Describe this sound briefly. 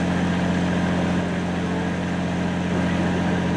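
GE U25B diesel locomotive idling: a steady, even engine rumble.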